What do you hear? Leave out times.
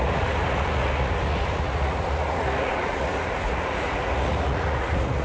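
Airbus A220-300's Pratt & Whitney PW1500G geared turbofan engines running at taxi power as the jet rolls past.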